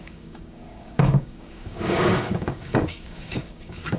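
Kitchen things being handled and set down on a countertop: a sharp knock about a second in, a brief rustle, then another knock about three seconds in.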